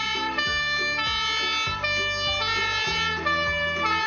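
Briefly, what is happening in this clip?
Fire engine's two-tone siren sounding continuously, stepping back and forth between pitches.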